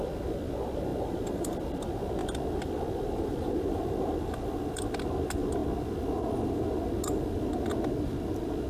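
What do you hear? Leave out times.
Steady low outdoor rumble, with a few brief metal clicks scattered through it as wrenches tighten a hardline coax pin connector onto a cable tap.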